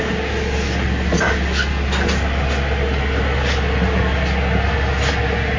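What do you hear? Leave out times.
Steady low hum inside a Rhaetian Railway Allegra electric railcar, with scattered knocks, clicks and creaks from walking through the gangway between cars.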